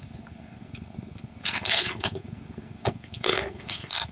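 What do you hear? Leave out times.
Strong double-sided adhesive tape being pulled off its roll and pressed onto cardstock.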